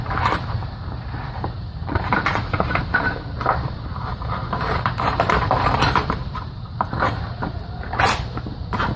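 Plastic bag crinkling and rustling as oil-soaked engine head bolts are pulled out of it, with irregular sharp clicks of the bolts being handled; the loudest click comes near the end.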